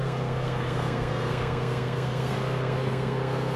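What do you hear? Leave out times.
Big farm tractor engines running steadily under load while pulling plows.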